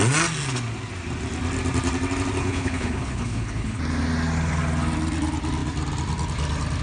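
Vintage formula race car engine running at low revs as the car rolls slowly by, with a quick rev right at the start, then a steady engine note that gets louder about three and a half seconds in.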